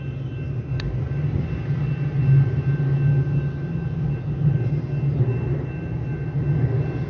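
Melbourne Metro suburban electric train passing over a level crossing: a steady low rumble that grows louder about a second in, with a faint steady whine above it. A single sharp click sounds about a second in.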